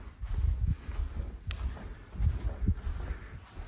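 Soft footsteps walking across a carpeted floor: a few dull, low thuds, with one sharp light click about halfway through.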